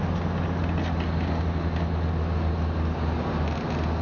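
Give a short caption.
Diesel engine of a high-reach demolition excavator running steadily under load, while its hydraulic crusher jaw chews reinforced concrete.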